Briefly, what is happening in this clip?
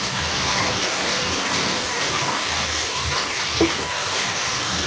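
Oil and a paste sizzling and spitting in a steel wok over a wood fire, a steady hiss with fine crackles.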